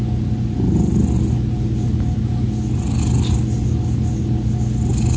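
An orange tabby American Ringtail cat purring softly and steadily as its chin and cheek are rubbed, a content purr that swells briefly about half a second in.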